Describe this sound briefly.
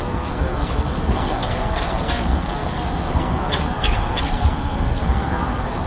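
Insects trilling steadily in two high, unbroken tones.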